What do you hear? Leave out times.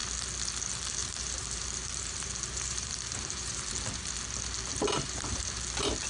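Potato wedges sizzling steadily in oil in a stainless steel skillet.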